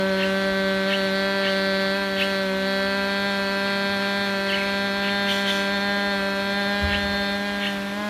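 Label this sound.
humming voice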